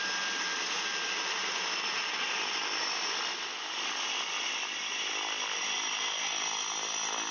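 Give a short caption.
Cessna 208 Caravan's single turboprop engine running at taxi power: a loud, steady propeller buzz with a high turbine whine over it.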